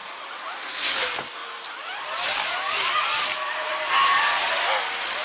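Street traffic, seemingly sped up with the time lapse: cars pass in quick succession, the rush of tyres and engines swelling about three times, with many short gliding engine tones.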